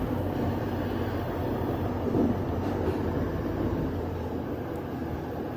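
Heat gun running with a steady blowing hiss as it warms wet epoxy resin.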